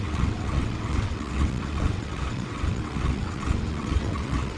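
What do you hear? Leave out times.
A mobile crane's engine running steadily, a low rumble with a faint regular pulse, while it holds a load on its sling.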